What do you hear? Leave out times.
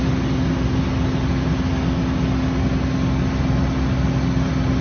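Pitts aerobatic biplane's piston engine and propeller running steadily in flight, heard from inside the cockpit as a loud, even drone with rushing air over it.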